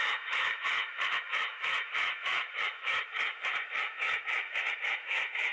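Steam exhaust chuffs from the QSI sound decoder in an HO scale Norfolk & Western Y3 2-8-8-2 model, played through the model's small speaker. The chuffs are loud and steady at about four a second as the locomotive runs at an even speed.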